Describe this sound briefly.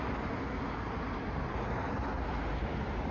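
Street traffic.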